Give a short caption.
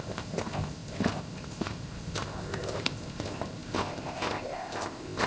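Footsteps with scattered small clicks and knocks, under faint voices in the background.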